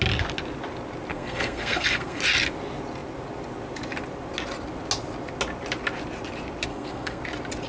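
Light clicks and rubbing of plastic and small metal parts handled by hand: an RC car steering servo and its plastic servo mount. There is a cluster of clicks near the start and a louder rustle about one and a half to two and a half seconds in, then scattered single ticks.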